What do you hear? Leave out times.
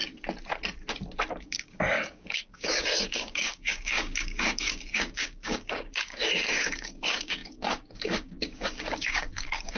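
Crunching and chewing of crispy fried chicken: many crisp bites in quick succession, with softer chewing between.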